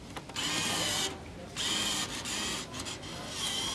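Vending machine bill acceptor motor whirring in several short spells as it draws a banknote in. Each spell carries a steady high whine, and the first starts about half a second in.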